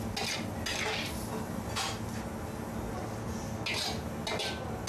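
Metal wok spatula clanking and scraping against a wok as minced chicken is stirred and scooped out, about seven sharp irregular strikes, over a steady low kitchen hum.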